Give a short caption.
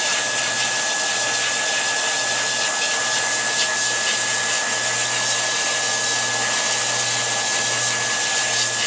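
Pet grooming dryer blowing steadily: a constant rush of air with a steady high whine from its motor.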